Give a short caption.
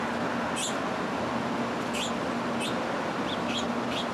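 Small birds chirping: about seven short, high-pitched chirps at irregular intervals over a steady background hiss.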